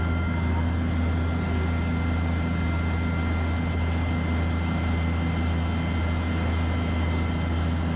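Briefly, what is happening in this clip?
Diesel engine of a GE 80-ton switcher locomotive running steadily under way.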